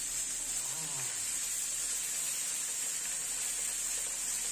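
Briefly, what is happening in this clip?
Hot oil sizzling steadily around whole fish frying in a wok.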